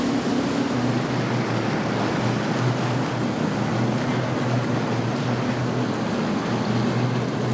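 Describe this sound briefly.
Motor yachts running past at speed: engine drone over the rush of hull wash and spray, with wind on the microphone.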